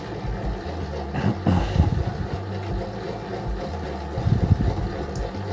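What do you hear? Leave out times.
Famag IM5 spiral mixer running, its spiral hook kneading a wet pizza dough ball into shape.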